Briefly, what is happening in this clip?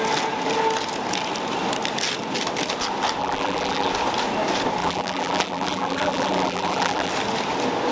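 Steady running noise of food-packaging machinery.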